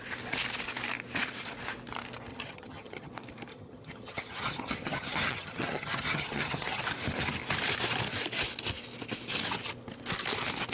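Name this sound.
paper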